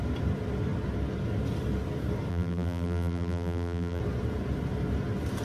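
Dough rounds frying in a pan of hot oil, under a steady low hum and rumble; a few short clicks near the end.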